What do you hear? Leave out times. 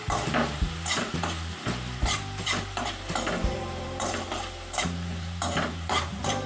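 Metal spoon stirring onion-tomato masala frying in a stainless-steel kadhai, with irregular clinks and scrapes against the pan over a steady sizzle of hot oil.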